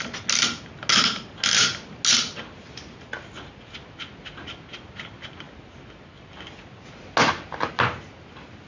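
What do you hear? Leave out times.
Hand socket ratchet clicking in short runs on the spring bolts of a Yamaha YBR 125 clutch pressure plate, with a few sharper metallic knocks among the clicks.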